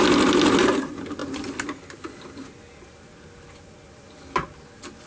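Electric domestic sewing machine stitching fast with an overstitch along the edge of shaggy fleece fabric, slowing and stopping about two seconds in. A single sharp click comes near the end.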